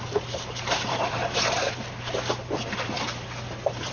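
Crumpled brown packing paper rustling and crinkling as it is pulled out of a cardboard box, with a few small knocks and a sharp click near the end.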